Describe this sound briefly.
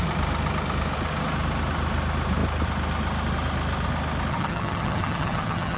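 Ford diesel farm tractor's engine running steadily at low speed as it pulls a trailer loaded with loose hay, a deep even hum.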